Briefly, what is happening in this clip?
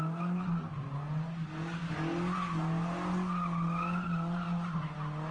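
A car engine revved hard, its pitch rising and falling over and over, with tyres squealing as the car drifts.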